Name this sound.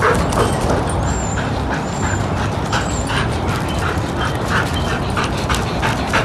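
dog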